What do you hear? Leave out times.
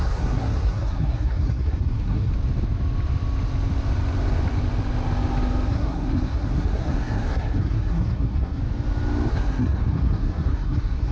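BMW R1150GS boxer-twin engine running on the move, its note slowly rising and falling with speed, under heavy wind buffeting on the microphone.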